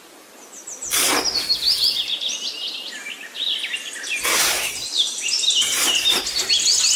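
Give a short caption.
Small hand trowel scraping and cutting into damp packed sand in short, repeated strokes, with birds chirping alongside.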